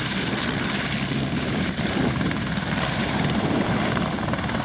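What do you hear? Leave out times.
Helicopter running close by, with a steady rotor beat and a high steady whine, as it lifts off a grassy slope and flies away.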